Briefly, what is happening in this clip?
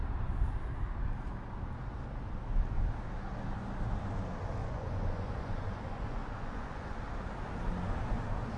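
Street traffic noise.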